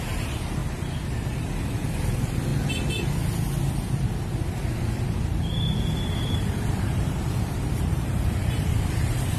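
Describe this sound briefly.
Busy road traffic of motorcycles and cars passing close by, a steady rumble.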